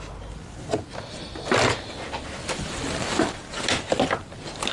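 Scattered clicks and rustles of cables and plastic connectors being handled on the opened back of an LED TV, with a rustling scrape about two seconds in and a sharp click near four seconds.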